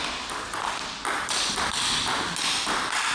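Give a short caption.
Table tennis rally.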